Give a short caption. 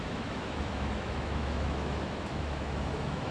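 A train rumbling past through the station, its roar slowly fading as it draws away, with a low hum early on and a few short high squeaks from the wheels.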